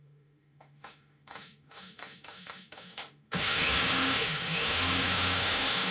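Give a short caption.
Himoto RC rally car's brushless motor (9T, 4700kv) and 4WD drivetrain revved in place: a few short throttle blips.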